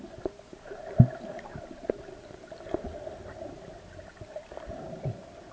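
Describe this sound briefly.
Muffled underwater sound of moving water heard below the surface.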